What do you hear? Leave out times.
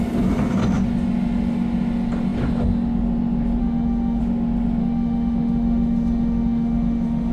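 SMRT C651 train heard from inside the carriage.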